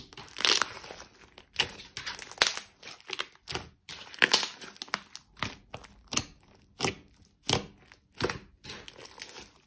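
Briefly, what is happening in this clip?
Thick pink slime being kneaded, folded and stretched by hand, giving many short sticky clicks and pops.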